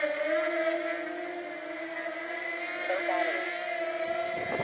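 Brushless motors and propellers of a 250-size racing quadcopter (Sunnysky 2207 2100kv motors) whining steadily in flight, the pitch wavering a little with throttle. A brief low rumble comes near the end.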